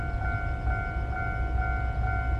Xuejin Rd., Wujie Township - At railroad crossing
At railroad crossing, Close to the track, Traffic Sound, Trains traveling through
Zoom H6 MS+ Rode NT4
Yilan County, Taiwan, 25 July 2014, 18:06